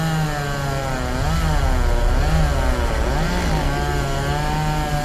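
Chainsaw engine revving, its pitch dipping and rising again several times.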